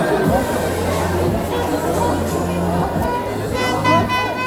A soapbox race in Mont-St-Guibert. Young children and gravity racer going very fast.